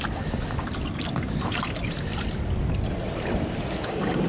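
Steady rushing of spillway water, mixed with wind on the microphone, with a scattering of small clicks and taps over it.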